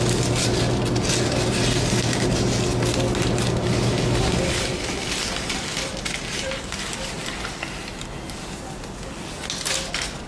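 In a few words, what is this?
wood shaving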